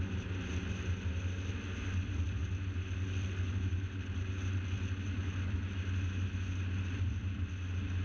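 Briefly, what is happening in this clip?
A car driving at road speed, heard from a camera on its bonnet: a steady low rumble of engine, tyres and wind.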